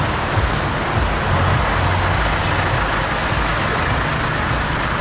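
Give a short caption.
Steady road traffic noise from cars and buses passing on a busy city avenue, a continuous low rumble that eases off slightly over the stretch.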